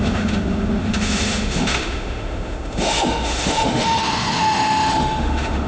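A power drill whining in a few short starts about two and a half seconds in, then a longer steady run of about a second, typical of drilling holes in aluminium airframe cleats for riveting.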